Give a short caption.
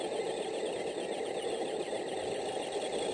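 Several radio-controlled scale trucks racing across gravel: a steady rough crunching of tyres on gravel, mixed with a faint wavering whine from their electric motors and gears.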